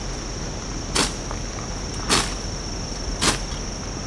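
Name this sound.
swing blade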